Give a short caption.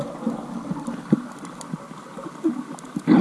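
Scuba diver breathing through a regulator underwater.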